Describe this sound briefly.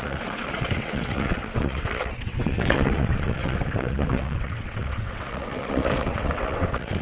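Wind buffeting the microphone of a bike-mounted or rider-worn action camera as a hardtail mountain bike descends a dirt trail at speed. It comes with a steady low rumble of tyres and bike rattling over the ground.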